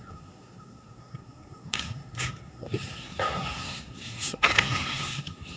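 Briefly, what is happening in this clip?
A bare hand digging and scooping through sandy potting mix in a plastic pot, mixing in the sand.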